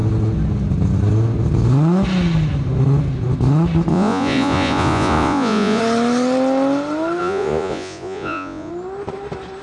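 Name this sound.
car engine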